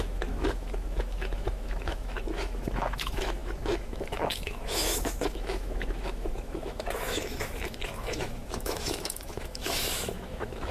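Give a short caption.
Close-miked eating: a person biting and chewing chewy braised food, with a dense, irregular run of wet smacks and sharp clicks from the mouth.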